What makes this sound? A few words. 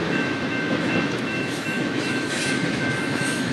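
train horn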